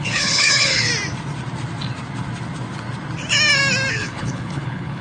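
A 24-day-old kitten mewing twice. Each is a thin, high cry about a second long that wavers and falls in pitch at its end.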